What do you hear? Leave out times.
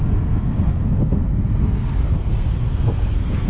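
Car driving on a wet road in the rain: a steady low rumble of road and wind noise.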